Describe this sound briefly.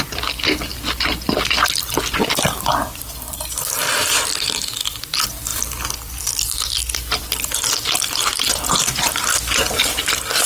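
A person chewing and crunching food.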